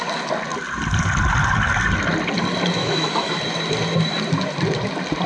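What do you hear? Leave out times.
Underwater sound on a scuba dive.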